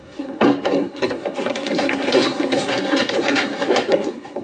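Hand screwdriver turning a screw into the top of a 2004 Pontiac GTO's plastic front bumper cover: a dense run of small clicks and scraping, starting about half a second in.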